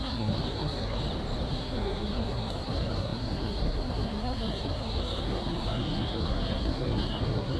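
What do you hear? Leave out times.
Night insects trilling steadily in a continuous high, pulsing chorus.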